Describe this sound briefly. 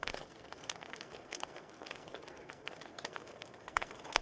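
Wood fire crackling in a fireplace: irregular sharp pops and snaps over a soft steady hiss.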